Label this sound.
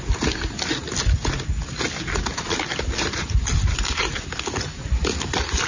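aluminium foil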